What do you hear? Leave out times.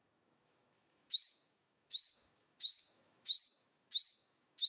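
Sunbird singing.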